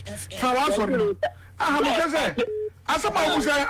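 Speech: a person talking in short phrases with brief pauses.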